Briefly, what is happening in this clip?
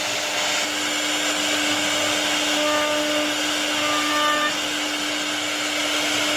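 CNC router spindle running steadily as its bit carves a relief pattern into a wooden panel: a constant whine over a cutting hiss, with brief higher tones coming and going.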